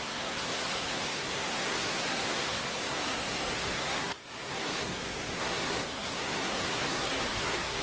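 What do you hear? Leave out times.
Hurricane Irene's wind: a steady rushing noise of gusts through the tree canopy and buffeting the microphone, with two sudden short drop-outs where the footage is cut.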